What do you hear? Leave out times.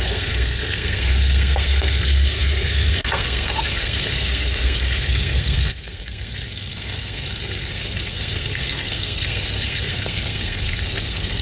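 Pork belly pieces frying in hot vegetable oil in a steel wok, a steady sizzle, the stage that crisps the skin for crispy pork (moo krob). A few sharp clicks as the pieces are turned with a ladle.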